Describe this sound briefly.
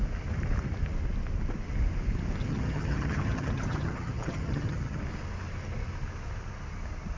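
Wind buffeting the microphone of a mountain bike running down a dirt trail, over the hum of the tyres, with scattered light clicks and rattles.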